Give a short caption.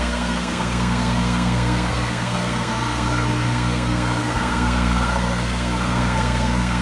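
A steady low mechanical drone with several constant tones over it, dipping briefly now and then but otherwise unchanging; no thunder is heard.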